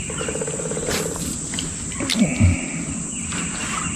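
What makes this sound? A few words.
insects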